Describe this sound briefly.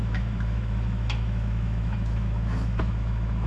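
Diesel excavator engine idling steadily while it warms up, with a few light clicks.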